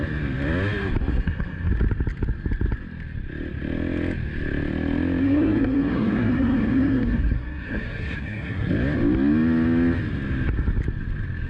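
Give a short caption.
KTM motocross bike's engine revving up and down over and over as it is ridden hard round a dirt track, the pitch climbing on each acceleration and dropping off for the corners, with wind rush and knocks from the bumps on the helmet-mounted microphone.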